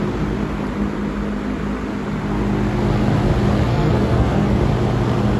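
Vintage Sears Kenmore 771-81160 box fan, a Berns Air King design with a Westinghouse motor, running on high: a steady rush of air from the blades over a low motor hum, a little louder from about halfway in.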